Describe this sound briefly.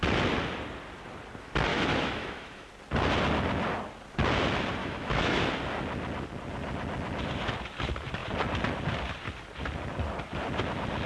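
Live weapons fire on an old film soundtrack.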